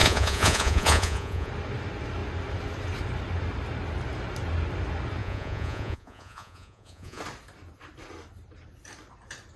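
A few light clicks and taps as chopped green onions are shaken off a ceramic plate into a slow cooker crock, over a steady low hum. The hum stops abruptly about five and a half seconds in, leaving quiet room tone with a few faint clicks.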